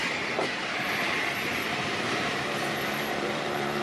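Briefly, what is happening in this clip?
Wakayama Electric Railway 2270-series electric train running past close by.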